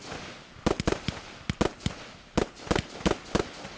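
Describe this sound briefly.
Stealth Fireworks Glimmer Glamour, a fast-paced 100-shot 1.3G firework cake, firing in rapid succession.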